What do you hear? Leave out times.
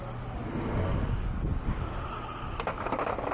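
Small hand tools being gathered up from the engine bay, clinking and clattering.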